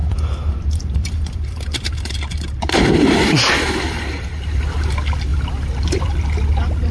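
A dog leaping into shallow water with a loud splash about three seconds in, then lighter sloshing as it swims out.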